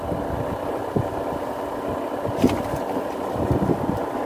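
Fishing boat's engine idling steadily, with irregular low thuds and one sharp knock a little past halfway.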